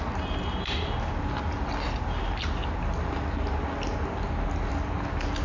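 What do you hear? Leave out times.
Mukbang eating sounds: chewing and small wet clicks and squishes of fingers mixing rice and food on a wooden plate, over a steady low rumble.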